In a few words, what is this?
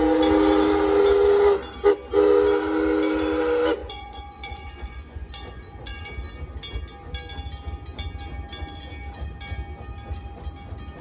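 steam whistle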